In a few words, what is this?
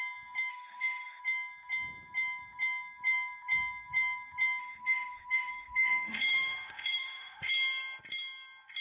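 crossing bell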